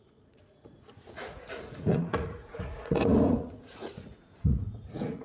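Irregular knocks and scrapes of a plywood drawer box being handled and shifted on the floor, with some rubbing along its PVC-banded edge.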